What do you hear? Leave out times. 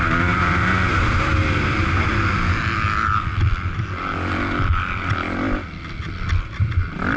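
Motocross bike engine heard from on board, revving up and falling back again and again as the rider accelerates, shifts and rolls off for corners, with short low thumps from the rough track.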